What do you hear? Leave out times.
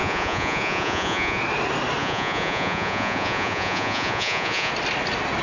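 Trolleybuses running, electric traction motor whines gliding up and down in pitch over road noise.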